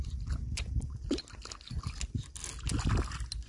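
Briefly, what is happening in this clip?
Irregular sharp clicks and knocks of fishing gear being handled on a kayak while a hooked fish is reeled in, over a low wind rumble.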